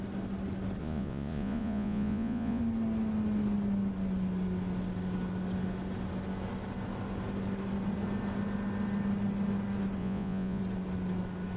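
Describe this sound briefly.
Honda Civic Type R EP3's 2.0-litre four-cylinder engine at high revs under load, heard inside the cabin.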